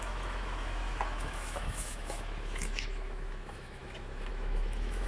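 Isuzu D-Max pickup driving slowly over a rocky dirt track: a steady low engine and road rumble with scattered clicks and knocks, dipping slightly past the middle and then swelling again.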